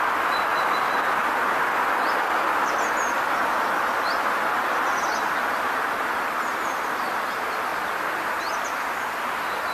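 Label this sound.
bird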